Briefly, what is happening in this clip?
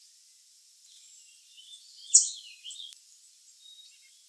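Black-capped chickadees calling: many short, high-pitched notes scattered throughout.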